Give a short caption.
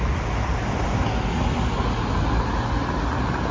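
Road traffic noise.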